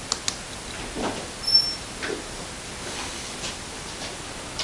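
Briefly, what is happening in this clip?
A few faint clicks and soft knocks over low room noise.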